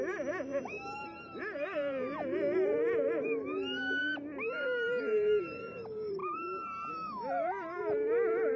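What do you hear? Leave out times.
Greenland sled dogs howling together in a loud, overlapping din, the pack's excitement at getting-ready time before a run.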